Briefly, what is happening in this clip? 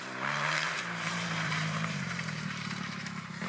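Dirt bike engines revving.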